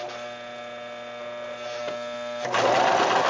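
Electric sewing machine running with a steady hum, growing louder and noisier about two and a half seconds in as it stitches faster.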